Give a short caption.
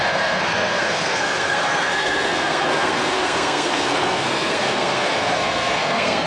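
Boeing 747-400 freighter's four turbofan engines on final approach, passing low overhead.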